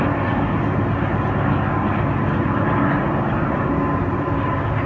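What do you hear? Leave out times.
Distant diesel-hauled freight train running steadily.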